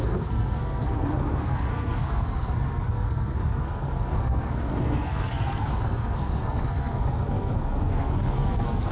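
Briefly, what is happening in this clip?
Steady low rumble of road and engine noise inside a small car driving on a wet motorway, with rain and spray hissing on the windscreen and faint scattered ticks of drops.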